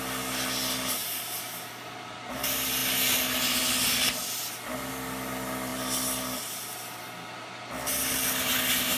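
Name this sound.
plasma cutter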